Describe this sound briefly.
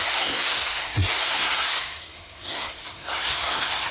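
Young pigs rustling and burrowing through a deep bed of hay, with short low grunts now and then.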